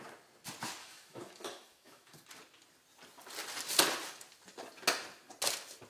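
Scattered clicks, knocks and rustles of a plastic tool case and papers being handled on a workbench, the loudest knock about four seconds in.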